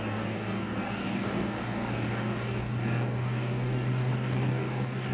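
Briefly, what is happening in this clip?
Road noise from Mickey Thompson Deegan 38 mud tires on a Ford F-350 at about 55 mph, heard inside the cab with the window up: a steady, loud drone over road rush.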